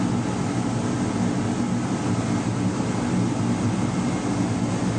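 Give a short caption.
Steady, loud running of a machine: a constant rush of air with a hum of several steady tones under it. It is the blower of a vacuum hold-down table, drawing air through the perforated bed to hold plastic film flat.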